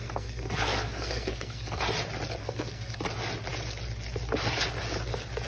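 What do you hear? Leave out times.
Gloved hands squeezing and mashing wet, crumbly Ajax cleanser paste.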